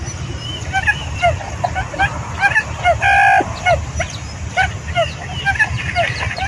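Quail calling: a quick stream of short chirping calls, with one louder, longer call about three seconds in.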